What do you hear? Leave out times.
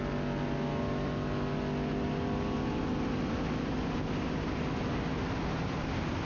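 V8 engine at full throttle accelerating hard.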